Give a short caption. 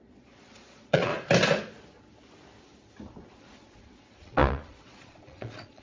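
Metal roasting tray clunking against the gas hob grates as it is handled.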